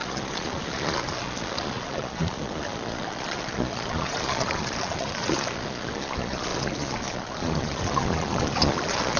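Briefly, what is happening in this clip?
Small waves lapping and splashing irregularly against shoreline rocks.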